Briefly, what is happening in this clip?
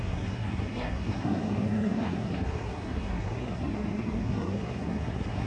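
Outdoor walking ambience: indistinct voices of people passing by over a steady low rumble, with footsteps on pavement.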